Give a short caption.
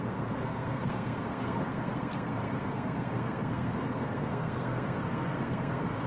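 Steady in-cabin road noise of a car driving on a snowy highway: a constant hum of tyres and engine.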